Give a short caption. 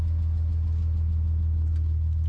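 BMW M54B30 3.0-litre straight-six idling through a freshly built split (dual) exhaust with the catalysts removed.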